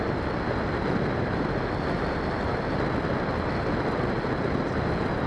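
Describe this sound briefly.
Steady rush of air with a high, slightly wavering whine from the Multiplex EasyStar 2 RC plane's electric pusher motor, heard through its onboard camera in flight.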